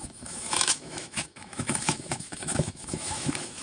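Hands handling a cardboard shipping box, opening its flaps: a run of irregular knocks, taps and scrapes on the cardboard, with a brief rustle about a second in.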